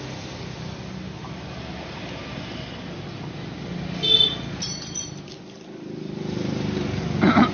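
A motor vehicle's engine running steadily close by, growing louder about six seconds in. About four seconds in come a few sharp metal clinks of a spanner working at the Vespa scooter's front wheel hub.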